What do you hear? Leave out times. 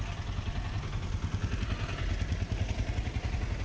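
Vehicle traffic around a bus station: engines running and passing, over a steady low rumble.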